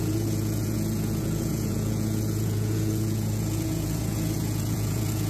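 Toro ProLine 60-inch mower's engine running steadily at working speed, with its blower attachment driving leaves into the collection bucket. The engine holds one even pitch, with no revving or stopping.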